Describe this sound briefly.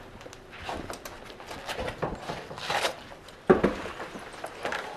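Football helmets and shoulder pads knocking and clattering against wooden lockers as players hang helmets and pull on pads: a few sharp knocks with smaller clatter between.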